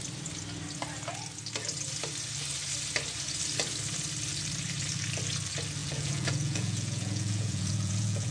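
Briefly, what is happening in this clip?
Minced garlic and chopped onion sautéing in oil in a metal wok, sizzling while a wooden spatula stirs and scrapes against the pan with scattered ticks and taps.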